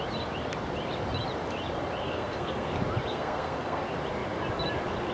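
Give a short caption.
Steady rush of a distant airliner's jet engines on approach, with many short, high bird chirps scattered over it.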